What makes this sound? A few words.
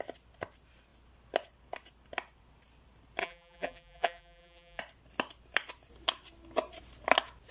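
pop-it toy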